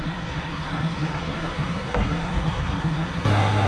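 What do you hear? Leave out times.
Pneumatic nailer firing into tongue-and-groove pine ceiling boards.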